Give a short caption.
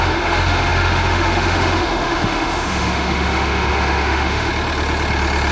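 YTO Agri Master tractor's diesel engine running under load as its front dozer blade pushes earth and rocks. The engine note dips and shifts a few times as the load changes.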